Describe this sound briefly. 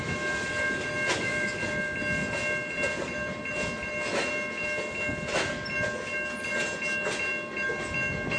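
Loaded grain hopper wagons rolling slowly past, wheels clicking irregularly over rail joints.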